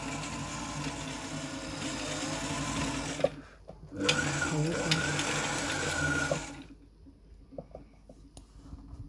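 Riccar 5600 sewing machine motor running under the foot pedal, driving the bobbin winder to wind thread onto the bobbin. It runs for about three and a half seconds, stops for a moment, runs again for about two and a half seconds, then stops two-thirds of the way through.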